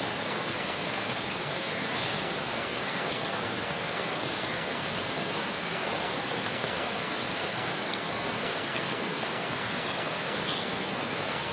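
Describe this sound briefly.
Steady rushing of a river.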